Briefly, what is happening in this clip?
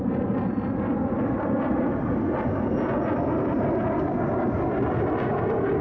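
F-16 fighter jet's engine heard from the ground during an aerobatic display, loud and continuous.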